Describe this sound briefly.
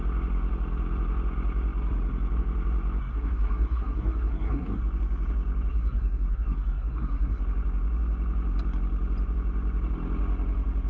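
Motorcycle engine running at a steady, low pace while the bike is ridden slowly, with heavy low rumble on the bike-mounted camera.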